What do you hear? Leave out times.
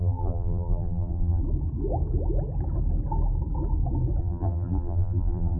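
Underwater sound picked up by a camera below the surface: a steady, muffled low rumble of water with gurgling.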